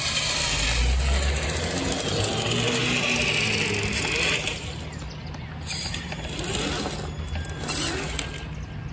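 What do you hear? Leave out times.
Traxxas TRX-4 Sport RC crawler's electric motor and geared drivetrain whining as it drives.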